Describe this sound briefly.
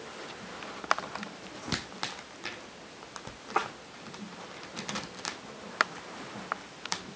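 A kitten's claws scrabbling and catching on a fleece blanket and a cardboard toilet-paper tube: a scatter of faint, irregular light clicks and short scratches.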